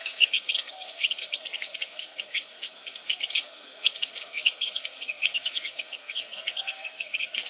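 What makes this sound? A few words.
kitten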